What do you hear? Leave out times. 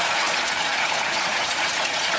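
Tilapia (mujair) pieces deep-frying in hot oil in a frying pan: a steady, dense sizzle with constant fine crackling.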